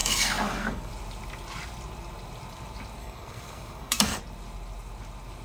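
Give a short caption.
Metal spatulas tossing and scraping rice-vermicelli noodles around a steel wok.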